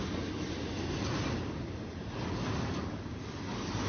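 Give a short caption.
Freight train of double-stack container well cars rolling past close by: a steady heavy rumble of steel wheels on rail, with a rhythmic clatter as trucks cross the rail joints.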